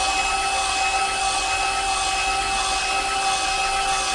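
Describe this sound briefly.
Small electric motor turning the leadscrew tipping drive of an RC-converted Bruder Joskin toy tipper trailer, whining steadily as it lowers the tipper body.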